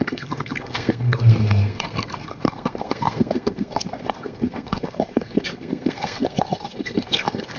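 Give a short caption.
Pieces of baked clay being bitten and chewed right at a clip-on microphone: dense, irregular crunching and crackling.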